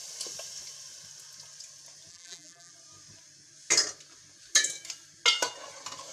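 Sizzle of the fried masala dying away as the gram-flour and buttermilk batter is poured in, then a metal whisk stirring in an aluminium pot, with four sharp clanks against the pot in the second half and softer scraping between them.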